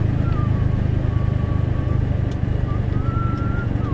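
Steady drone of a moving vehicle's engine with road and wind noise, riding along at a constant pace. A thin, wavering whistle-like tone comes and goes above it, longest about three seconds in.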